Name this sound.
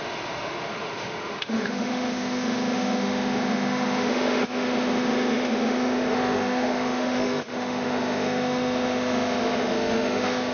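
espresso machine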